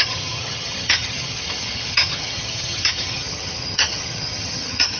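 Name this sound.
hammer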